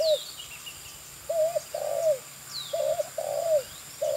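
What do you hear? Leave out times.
Spotted dove (tekukur) cooing in repeated short phrases of three or four notes.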